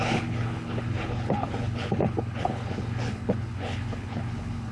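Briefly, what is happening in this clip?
A steady low mechanical hum with several even tones. Over it come a few sharp clicks and knocks.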